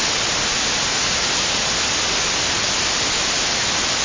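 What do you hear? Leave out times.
Loud, steady static hiss, brightest in the high pitches and unchanging throughout, with no other sound standing out of it.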